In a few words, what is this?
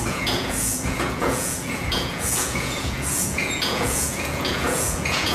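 air pump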